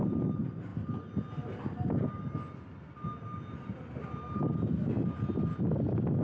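Reversing alarm of a diesel reach stacker beeping repeatedly at one steady pitch, over the rumble of its engine.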